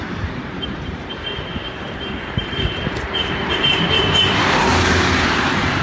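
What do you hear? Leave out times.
Road traffic passing close by: cars and minibus vans driving past with their engines running.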